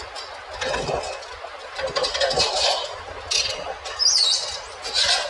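Screwdriver working the screws that fix the blade brackets to a Jamuna ceiling fan motor: a series of short metal scrapes and clicks, with a short high chirp a little after three and a half seconds in.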